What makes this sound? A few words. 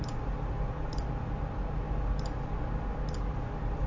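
computer mouse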